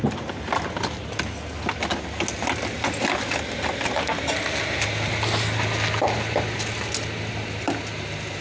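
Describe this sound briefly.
Hard plastic body panels of a children's ride-on Ford Ranger toy car being handled and knocked against each other and the paving: a string of sharp clicks and knocks.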